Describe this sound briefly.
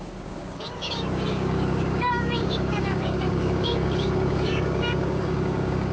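Light single-engine propeller plane's engine running at a steady drone.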